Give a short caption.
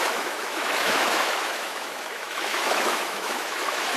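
Gentle surf breaking on a sandy beach.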